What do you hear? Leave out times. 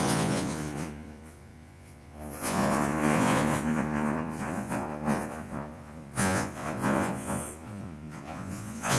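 McNeilus rear-loader garbage truck on an Autocar ACX chassis working a cart pickup. The engine revs up to drive the hydraulics as the rear cart tipper lifts and dumps wheeled trash carts into the hopper, with repeated bangs and clatter of plastic carts and falling trash.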